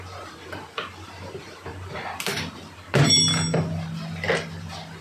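Car instrument-cluster gauge needle being pried off its spindle with a metal two-pronged needle puller: a few light clicks, then a sharp metallic snap about three seconds in that rings on for a second or two as the needle comes free.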